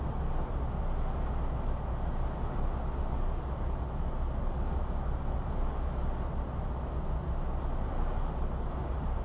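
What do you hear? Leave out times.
Steady low drone of a MAN TGA truck's diesel engine and tyre noise, heard from inside the cab while cruising on the highway.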